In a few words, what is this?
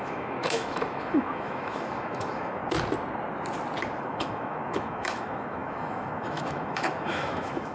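chainsaw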